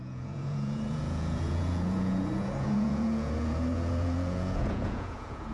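Toyota Supra's 2JZ turbocharged straight-six running on a chassis dyno, fading in and revving, its pitch climbing through the middle before dropping back about five seconds in.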